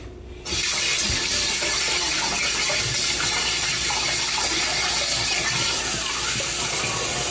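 Water tap running into a sink: a steady rush of water that starts abruptly about half a second in and cuts off about a second before the end.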